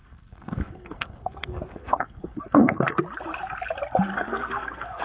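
Swimming-pool water heard with the microphone underwater: muffled bubbling, gurgling and sloshing from a child kicking and splashing, with irregular dull knocks. A denser rush of bubbles about three seconds in.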